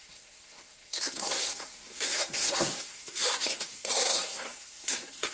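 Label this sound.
spoon in pot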